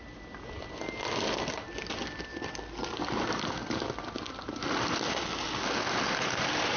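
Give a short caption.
Crinkling and rustling as dry textured soy granules are poured into a pan of hot water.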